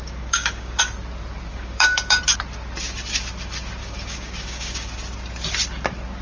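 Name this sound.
spoon and glass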